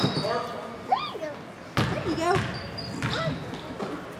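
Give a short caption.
Basketball dribbled on a hardwood gym floor, with sneakers squeaking in short high chirps and spectators' voices, echoing in a large gymnasium.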